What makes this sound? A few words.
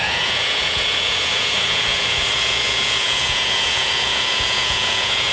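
miter saw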